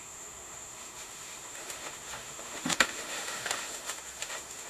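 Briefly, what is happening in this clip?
Outdoor ambience of insects: a steady high cricket-like trill with scattered sharp clicks and light knocks.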